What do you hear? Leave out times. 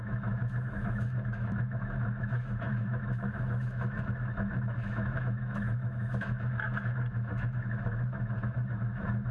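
Steady loud rumble and roar in the cab of New Hope and Ivyland Railroad steam locomotive #40 under way, with irregular short scrapes and clatter of the fireman's coal shovel in the tender's coal.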